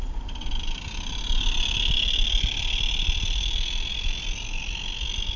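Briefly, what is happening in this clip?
Low rumble and clatter of small wheels rolling over garden-railway track, heard from on board the moving train, under a steady high hiss.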